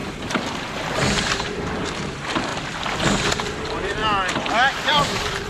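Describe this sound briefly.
Rowing quad scull at a high stroke rate.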